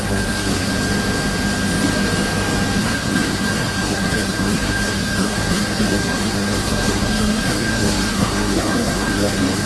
Radiotherapy session. Machinery and lasers.
South Yorkshire, UK, 14 May 2003